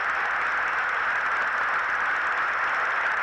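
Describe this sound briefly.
Steady hiss from an old home-movie soundtrack.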